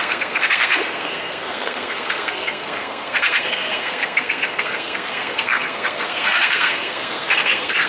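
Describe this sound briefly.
Soft, repeated breaths blowing into a jute-twine tinder nest around smouldering char cloth, coaxing the ember toward flame. Birds chirp in short, scattered calls throughout, and these are the loudest sounds.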